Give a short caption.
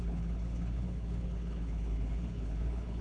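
Doosan DX140W wheeled excavator's diesel engine running steadily under working load as the machine digs, with a few sharp knocks along the way.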